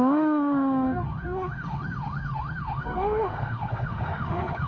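Vehicle siren in a fast yelp, its pitch sweeping up and down about four times a second, with a lower held siren tone over the first second and an engine rumbling underneath.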